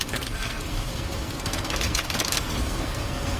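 Car cabin noise while driving in the rain: a steady low road rumble with scattered clicks and patter.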